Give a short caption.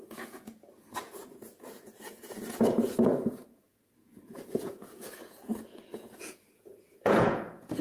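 A cardboard box and its paper contents being handled on a wooden table: irregular rustling and scraping, with several knocks and thumps.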